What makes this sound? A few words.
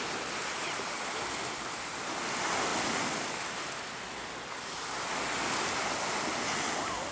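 ocean waves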